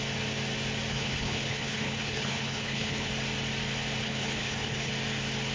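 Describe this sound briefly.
Large band sawmill cutting through a thick timber block: a loud, steady sawing noise from the blade in the wood.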